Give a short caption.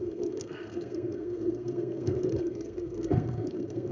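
Homemade Ozzirt-type waste motor oil burner stove burning with its oil drip turned up: a steady hum from the flame with scattered crackles and sputters throughout.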